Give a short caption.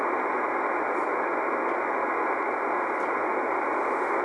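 Shortwave receiver in CW mode on 16.914 MHz.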